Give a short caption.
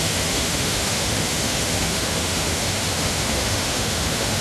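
Rushing mountain creek over rocks.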